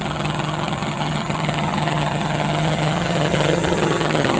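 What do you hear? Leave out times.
Quadcopter drone propellers whirring.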